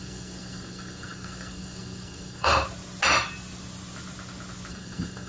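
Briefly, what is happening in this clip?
Cooking in a stainless steel electric skillet.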